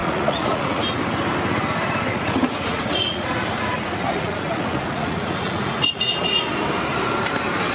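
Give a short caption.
Roadside traffic running steadily, with vehicle horns tooting and people talking in the background.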